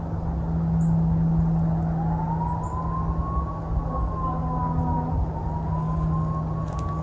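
A distant siren wailing, its pitch rising and falling slowly, starting about one and a half seconds in over a steady low hum.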